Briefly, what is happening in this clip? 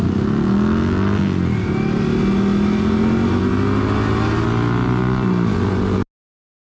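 Motorcycle engine running under load, its pitch rising and falling as the throttle opens and closes.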